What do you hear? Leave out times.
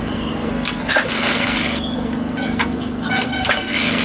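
Wooden hand loom weaving a dried-grass mat: irregular wooden knocks and clacks as the strands are worked in and beaten up, over a steady low hum.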